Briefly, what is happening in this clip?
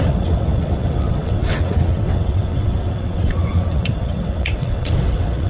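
Steady high-pitched trill of insects in the background, a constant fine pulsing, over a low hum.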